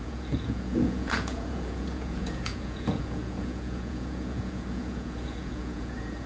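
Steady low background hum, with a few short light clicks about one, two and two and a half seconds in.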